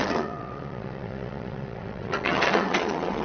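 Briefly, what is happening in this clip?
A tractor engine runs steadily while pulling a Rhino TS10 flex-wing rotary mower. After a drop in level and a couple of short clicks.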